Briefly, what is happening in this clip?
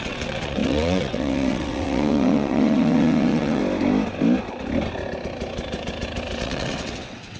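Dirt bike engine revving up and down again and again as it is ridden along a forest trail, its pitch rising and falling with the throttle.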